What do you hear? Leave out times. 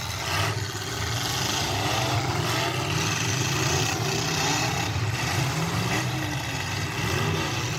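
Several demolition derby cars' engines revving and running at once, rising and falling in pitch over and over, with a dense wash of background noise underneath.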